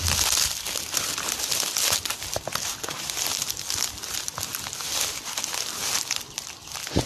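Dry grass and hay rustling and crackling as a dog roots through it with its head inside a rusty metal container, in quick irregular bursts. A single dull knock comes near the end.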